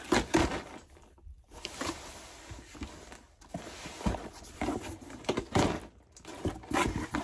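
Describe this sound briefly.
Cardboard shipping box being handled and opened by hand.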